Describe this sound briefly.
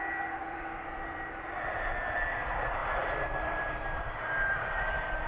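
Boeing 767's twin turbofan engines running at taxi power.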